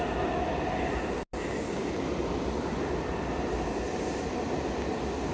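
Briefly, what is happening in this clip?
An electric train running through an enclosed station: a steady rumble and rush.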